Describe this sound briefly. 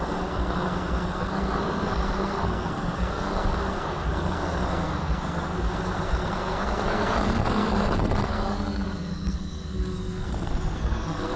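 Hexacopter's six SunnySky 2212 brushless motors and 10-inch props in flight, heard from the on-board camera: a loud, steady rushing drone with wind noise.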